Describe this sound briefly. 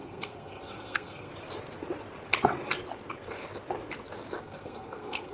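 A person chewing food close to the microphone: scattered small wet mouth clicks and smacks.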